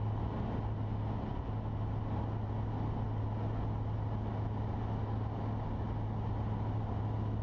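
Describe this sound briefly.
Light aircraft's propeller engine droning steadily under power, heard inside the cockpit as the plane climbs away from the grass airfield.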